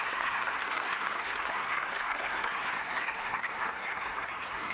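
An audience applauding: a dense, steady clapping.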